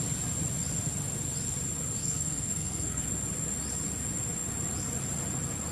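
Insects drone with a steady high whine, and faint short chirps repeat about once a second, over a low steady rumble.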